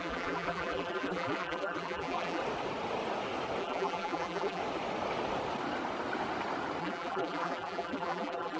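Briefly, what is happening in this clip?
Steady rushing of running water.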